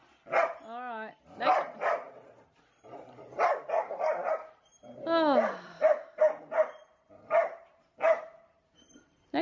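Whippets barking repeatedly: about a dozen short barks at a fairly even pace, broken by two longer whining calls, the one near the middle falling in pitch.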